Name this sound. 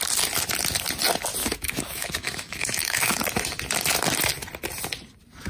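card pack wrapper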